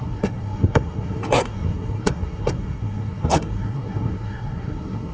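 Honda B18C 1.8-litre four-cylinder VTEC engine idling steadily, heard from inside the cabin. About half a dozen short sharp clicks or knocks sound over it in the first few seconds.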